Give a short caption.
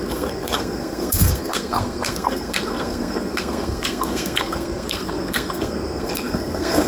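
Close-miked chewing and wet mouth sounds of someone eating chicken heart, liver and gizzard curry with rice by hand: irregular smacks and squishy clicks.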